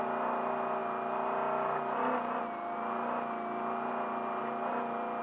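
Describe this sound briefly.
Race truck's engine pulling hard at speed, heard from inside the cab.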